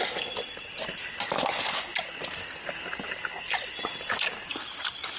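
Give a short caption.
Close-up eating sounds: chewing, smacking and crunching on grilled crocodile meat and skin, with many sharp clicks and short crackly bursts.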